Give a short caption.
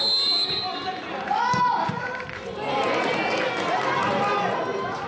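Shouting voices of young players and spectators at a youth football match.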